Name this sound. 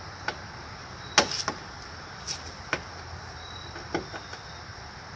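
screwdriver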